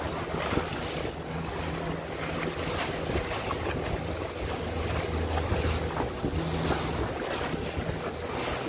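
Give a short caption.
A motorboat's engine runs steadily under heavy wind buffeting on the microphone and the wash of water.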